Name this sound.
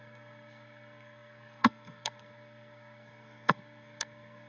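computer mouse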